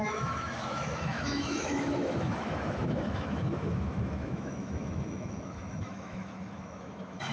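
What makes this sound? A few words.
truck horn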